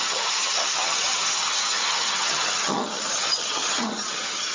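BR Standard 9F 2-10-0 steam locomotive No. 92212 letting off a steady loud hiss of steam, with two short low puffs about three and four seconds in as it starts to move off.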